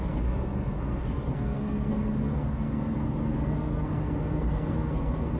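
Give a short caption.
MAN Lion's City articulated diesel city bus with a ZF automatic gearbox, heard from inside the passenger cabin while under way: a steady low engine and driveline drone with gearbox and driveline whines on top.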